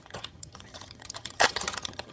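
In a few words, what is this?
card pack wrapper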